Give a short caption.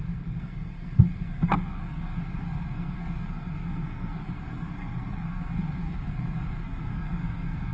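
Muffled low rumble of a 2011 Ford Edge driving slowly, picked up by a camera stuck to its roof.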